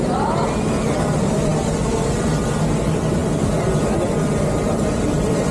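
DJI Mini 4 Pro quadcopter hovering overhead, its propellers giving a steady hum.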